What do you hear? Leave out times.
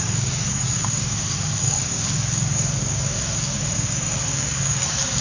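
Steady high-pitched insect drone over a low steady rumble, with a few faint rustles and clicks.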